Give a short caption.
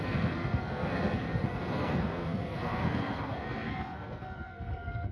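Meitetsu red-and-white electric train passing close by at a level crossing.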